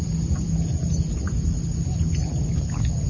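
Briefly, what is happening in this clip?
Steady high-pitched insect drone over a low rumble of wind.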